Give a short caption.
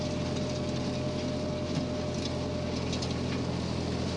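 Ford 8N tractor's four-cylinder flathead engine running steadily under load while its three-point box blade scrapes dirt and gravel.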